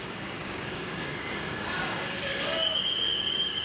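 Coach engine running as a large bus moves slowly, with people's voices in the background. A steady, high-pitched whistle-like tone sounds for about a second near the end.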